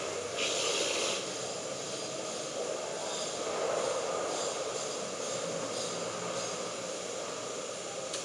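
Steady machine-like background noise, with a brief hiss about half a second in.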